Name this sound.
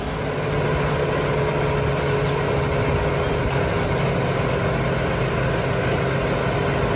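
car engine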